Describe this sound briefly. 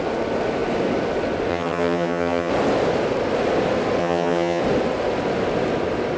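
RC flying wing's electric motor and propeller whining steadily, the pitch stepping up or down a few times with throttle changes, over a loud rush of wind on the onboard camera's microphone.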